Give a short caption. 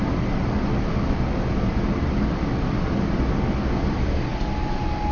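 Tokyo Metro 08 series train heard from on board. Its Mitsubishi IGBT VVVF inverter and traction motors whine in a steadily rising pitch as the train accelerates, over a deep rumble of wheels on rail.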